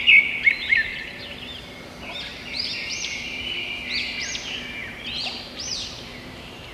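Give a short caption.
Several songbirds singing.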